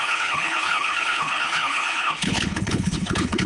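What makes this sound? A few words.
truck engine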